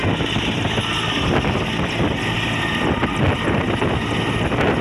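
Mi-17 twin-turbine military helicopter running on the ground with its main rotor turning: a steady loud rotor rumble and turbine noise with a thin high whine over it, and rotor wash buffeting the microphone.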